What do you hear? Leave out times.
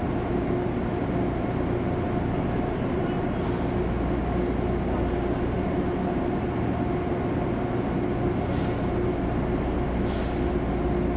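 Steady, loud drone of textile mill machinery, with a constant hum at two pitches.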